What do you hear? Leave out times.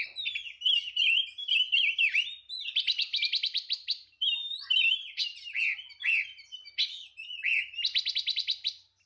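Caged songbirds in an aviary singing without pause.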